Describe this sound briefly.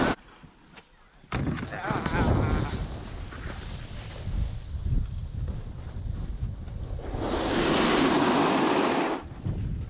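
Wind buffeting the microphone over a snowboard carving on packed snow, with long hissing scrapes as the board slides; one of them comes as the board slides across a tube feature. The sound cuts off suddenly a couple of times.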